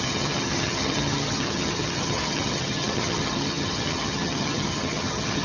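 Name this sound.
hiss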